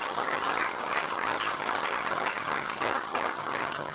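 Audience applauding steadily in a small room.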